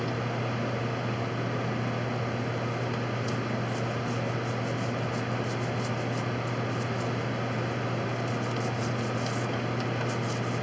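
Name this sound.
paint roller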